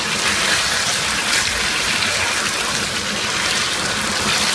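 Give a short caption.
Chicken karahi masala sizzling steadily in oil in a non-stick pan as it is fried down over a high flame, with a spatula knocking against the pan a few times while stirring.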